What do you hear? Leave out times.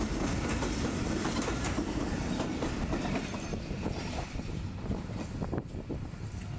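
Passenger train coaches passing close by, their wheels clattering over the rail joints in a dense clickety-clack.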